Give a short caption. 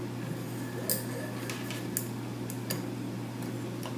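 Metal lamellar armour plates being handled, giving a few faint scattered clicks and taps as they knock against each other, over a steady low hum.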